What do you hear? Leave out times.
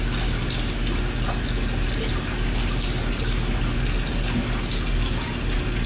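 Kitchen tap running into the sink while hands are washed of sticky bread dough.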